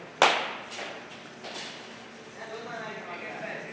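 A baseball bat striking a ball once, a sharp loud crack that echoes in a large hall, followed by two fainter knocks as the ball hits the cage.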